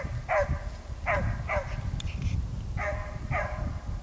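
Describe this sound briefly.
Petit basset griffon vendéen hound giving tongue in pursuit of game.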